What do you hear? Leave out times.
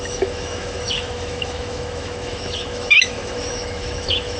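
Blacksmith lapwings giving sharp, metallic 'tink' calls.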